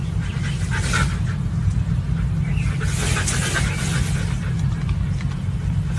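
A dog panting in about three short breathy bursts over a steady low rumble.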